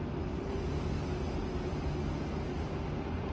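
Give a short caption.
Renfe class 252 electric locomotive rolling slowly into the terminus platform with a steady, loud low hum.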